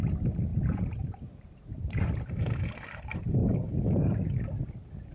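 Water splashing and sloshing as a wire-mesh fish trap full of tilapia is tipped and moved through shallow water, loudest about one and a half seconds in and again around three and a half seconds in.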